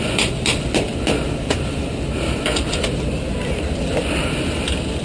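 Airsoft gun firing single shots: a string of sharp cracks, about three a second, for the first two seconds, then a few fainter shots from farther off.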